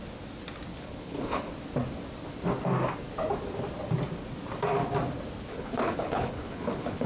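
Cardboard box being handled: a series of knocks, taps and scrapes as parts are set down and the box lid is lifted open, loudest about three and five seconds in.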